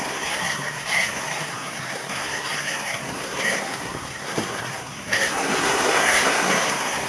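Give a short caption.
Waves washing with birds calling over them in short rising-and-falling cries again and again.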